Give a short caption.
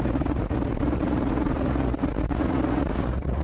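Motorcycle engine running while riding, under heavy wind buffeting on the microphone.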